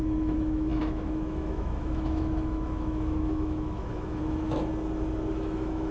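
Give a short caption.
A front-load garbage truck's engine and hydraulics run at raised revs as the packer compacts trash in the hopper, with scattered knocks and creaks from the load.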